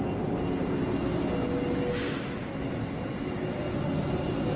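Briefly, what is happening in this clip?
JR 651 series limited-express electric train pulling out slowly along the platform, its running rumble and motor tones growing louder as it draws near.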